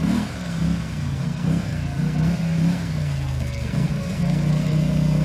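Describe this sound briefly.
ATV engine revving up and easing off several times.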